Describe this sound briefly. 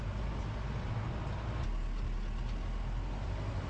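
Off-road jeep running steadily while being driven along a rough dirt track, a continuous low engine and road rumble.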